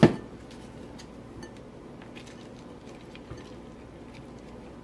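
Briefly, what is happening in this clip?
Light clicks and taps of a plastic food-chopper bowl as chopped cauliflower is tipped and knocked out into a glass bowl.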